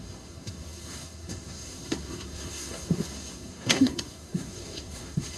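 Harness being handled: scattered light clicks and knocks from leather straps and metal clips and rings, loudest about four seconds in and again near the end.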